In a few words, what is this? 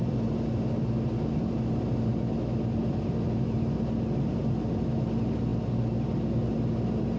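diesel engine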